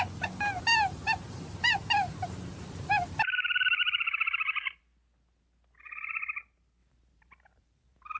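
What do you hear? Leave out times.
Animal calls, changing with cuts between clips. First comes a quick run of repeated calls that fall in pitch, over a low hum.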